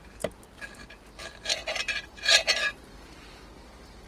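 Table knife and fork cutting a toasted sandwich in a cast iron skillet: a sharp click of metal on the pan about half a second in, then two short runs of scraping and sawing as the knife goes through the crisp toast and across the pan.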